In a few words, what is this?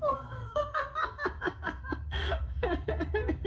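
laughter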